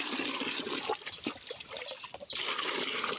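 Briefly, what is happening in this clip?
Water poured from a plastic dipper splashing into a plastic bucket, with a steady run of water.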